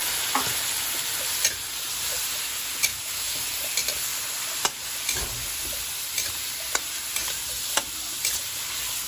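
Freshly added raw chicken wings sizzling in hot oil in a stainless-steel pan with sautéing garlic and onion, a steady hiss. A metal spatula stirs them, clicking and scraping against the pan every second or so.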